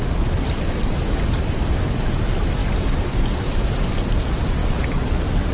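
Steady rain ambience: an even hiss with a deep rumble underneath and faint scattered drop ticks, unchanging throughout.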